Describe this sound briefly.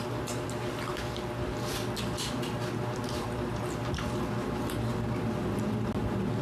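Close-up eating sounds of two people eating by hand.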